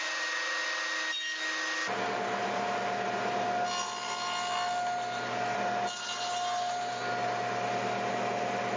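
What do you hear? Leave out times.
Sliding table saw running and cutting shallow notches across thin wooden muntin bars. The sound is a steady motor hum with the noise of the blade in the wood, in several stretches that change abruptly.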